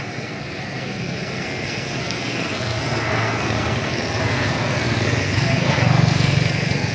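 A passing motor vehicle's engine: a low hum that grows steadily louder to its peak about five and a half seconds in, then begins to ease off.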